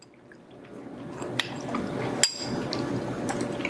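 Spoons clinking lightly against stemmed glass dessert dishes: a few sharp clicks, the loudest about two and a half seconds in with a brief glassy ring, over a soft background hiss.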